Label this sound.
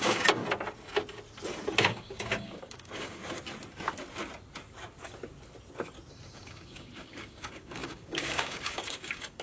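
wiring harness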